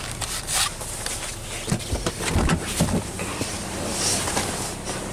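A car door being opened from inside and someone climbing out, with a few clunks and thumps about one and a half to two and a half seconds in, over the steady low hum of the idling engine.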